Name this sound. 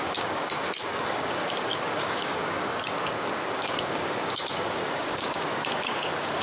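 rifle handling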